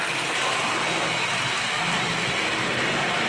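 Several Hornby/Tri-ang OO gauge model trains running round the layout together: a steady mechanical hum of their small electric motors and wheels on the track.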